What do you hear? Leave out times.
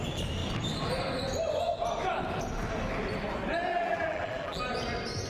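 A basketball bouncing on a hardwood gym floor, repeatedly, during play, mixed with players' voices echoing in a large hall.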